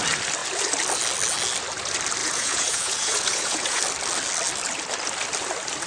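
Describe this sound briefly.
Shallow river water rushing and trickling steadily.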